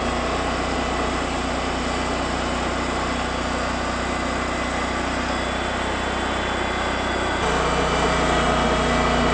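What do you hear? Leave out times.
TimberKing 2000 band sawmill running steadily, its band blade making a thin first cut along a white willow log.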